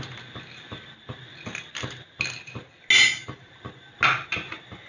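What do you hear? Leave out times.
Split Bengal gram (chana dal) poured from a bowl into a metal kadai.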